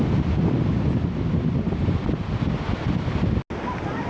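Wind buffeting the microphone on an open beach: a loud, uneven low rumble, with surf faintly behind it. The sound drops out for an instant near the end.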